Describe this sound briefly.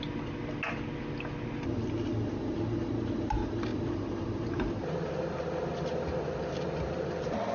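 Kitchen sounds.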